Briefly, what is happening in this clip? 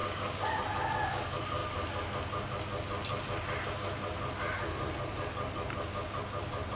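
Chhana (fresh cheese) balls sizzling and crackling in hot oil in a non-stick kadai, over a steady low hum.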